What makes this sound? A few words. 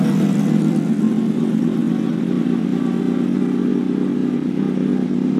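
car engine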